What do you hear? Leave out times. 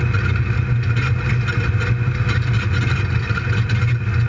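Built LS1 V8 of an off-road race buggy running steadily at speed, heard from inside the cab.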